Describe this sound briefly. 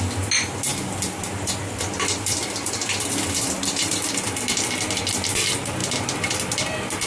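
Whole spices (cumin seeds, cinnamon, black cardamom and cloves) dropped into hot mustard oil in a pressure cooker.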